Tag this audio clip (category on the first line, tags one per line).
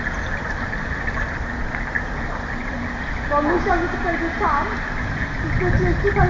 Soundscapes > Nature
weather-data
field-recording
modified-soundscape
Dendrophone
nature
data-to-sound
natural-soundscape
raspberry-pi
alice-holt-forest
artistic-intervention
soundscape
phenological-recording
sound-installation